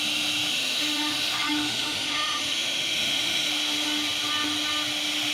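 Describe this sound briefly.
CNC router spindle running with a V-bit, carving grooves into a wood board: a steady high whine with the hiss of the cut, level throughout.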